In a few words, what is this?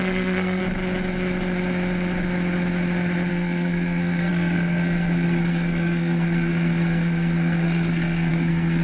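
motorcycle engine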